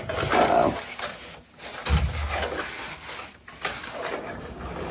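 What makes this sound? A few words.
cardboard box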